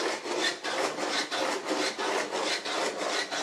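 Rope-pulled wooden curd churner: the churning stick spins back and forth in its wooden frame, making a quick, even, rhythmic rasping rub as it churns curd into butter.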